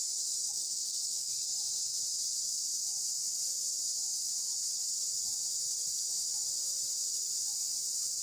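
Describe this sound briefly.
A steady, high-pitched chorus of insects.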